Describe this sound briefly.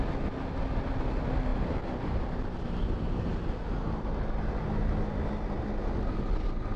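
Motorcycle engine running while riding.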